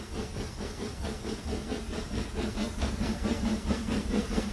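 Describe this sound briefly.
SLM H 2/3 rack steam locomotive working uphill.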